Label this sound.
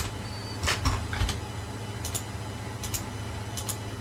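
computer mouse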